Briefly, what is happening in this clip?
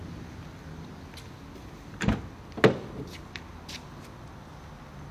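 Passenger door of a Honda S2000 being opened.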